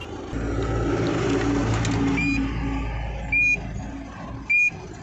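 A vehicle dashboard warning chime beeps three times, about a second apart, with the ignition on and the diesel engine stopped. Under the chimes a low steady hum fades away about four seconds in.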